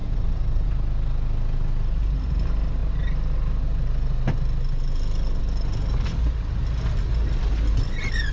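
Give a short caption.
Off-road 4x4's engine running at low revs with a steady low drone, heard from inside the cabin.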